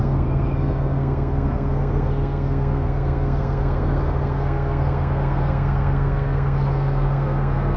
Berlin: Vermessungspunkt Maybachufer / Bürknerstraße - Klangvermessung Kreuzkölln ::: 02.03.2011 ::: 09:47